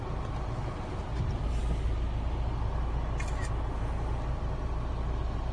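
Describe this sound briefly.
Steady low rumble of a car's engine and tyres heard from inside the cabin as the car moves slowly.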